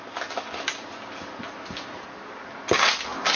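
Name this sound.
snack bag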